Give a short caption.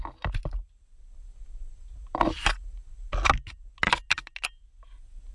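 Leaves and branches rustling and scraping against each other as someone pushes through dense rainforest undergrowth, with a steady low rumble of handling noise.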